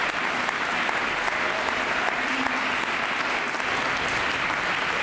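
A crowd applauding steadily, a dense, even clapping that holds at one level throughout.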